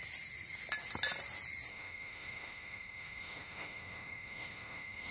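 Insects trilling steadily in a high-pitched chorus, with two light clicks about a second in. Under them is a soft rubbing of a hand mixing spice paste on a banana leaf.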